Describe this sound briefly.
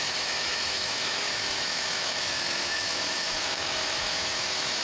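Track saw running and cutting along its guide rail through the slab tabletop, a steady loud high whine.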